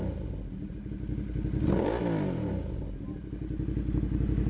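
Ducati V-twin motorcycles on aftermarket race exhausts idling with a lumpy beat, one engine blipped once about two seconds in. A steady held tone starts near the end.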